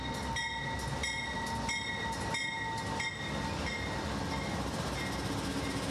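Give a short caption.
Amtrak Southwest Chief pulling into the station behind GE P42DC locomotives.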